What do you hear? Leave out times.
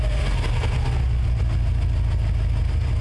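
A car door shuts.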